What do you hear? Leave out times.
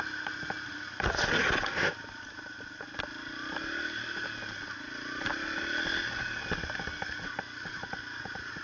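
Yamaha TT-R125 dirt bike's small single-cylinder four-stroke engine running under way.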